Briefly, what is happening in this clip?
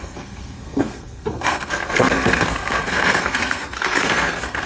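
Handling of a cardboard box and a plastic telescoping stool as the box is opened and the stool is lifted out and extended. Irregular rustles, scrapes and sharp clicks come in several bursts.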